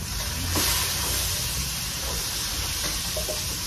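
Chicken pieces sizzling in hot oil with sautéed garlic, ginger and onion as they are stirred in the pan for tinola; the sizzle swells about a second in.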